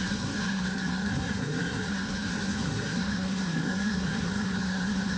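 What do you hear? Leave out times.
Twin-turbo Corvette V8 held on the two-step launch-control rev limiter at about 4,500 rpm, running loud and steady with a rapid crackle and a steady whine above it while building about 6 pounds of boost.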